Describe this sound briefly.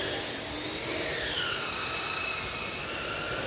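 Mechanical whine over construction-site background noise.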